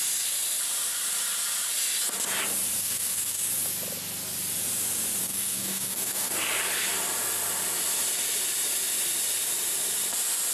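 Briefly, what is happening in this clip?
Handheld plasma cutter torch cutting steel plate.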